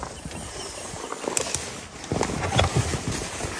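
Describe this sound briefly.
Gear being handled in a packed car: bags and fabric rustling, with a few sharp clicks and dull bumps.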